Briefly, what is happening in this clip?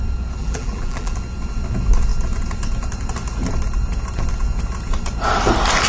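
Typing on a laptop keyboard: light, irregular key clicks.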